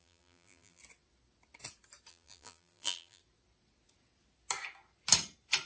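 Scattered clicks and clinks of steel coil springs and plastic retainers being handled and pressed into a DCT470 dual-clutch torque damper's steel housing, with a cluster of louder clinks about four and a half to five and a half seconds in.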